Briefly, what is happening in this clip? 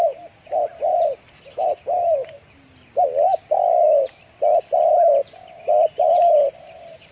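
A wild spotted dove giving its fierce 'gù' bowing coo.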